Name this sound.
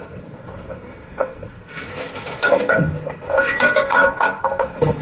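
blower wheel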